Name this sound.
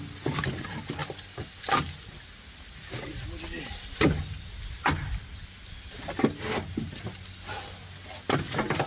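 firewood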